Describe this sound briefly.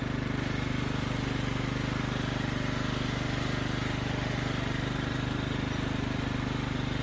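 Riding lawn mower's small engine running at a steady, even speed as the mower is driven along a muddy trail.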